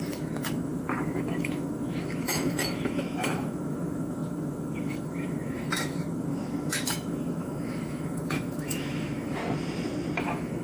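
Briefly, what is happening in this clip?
A metal measuring spoon and a butter knife clinking against a glass jar and a steel pot as cocoa powder is scooped, levelled off and tipped into the milk.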